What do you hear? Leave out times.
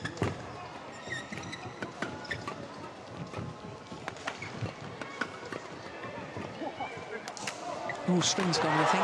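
Badminton rally: rackets hitting the shuttlecock in sharp, quick strokes. A loud burst of crowd cheering follows the winning point and cuts off abruptly. Later a long swell of crowd cheering and shouting runs through the next rally.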